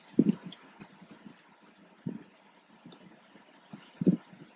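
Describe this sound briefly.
Typing on a computer keyboard: irregular keystroke clicks, with a few heavier knocks.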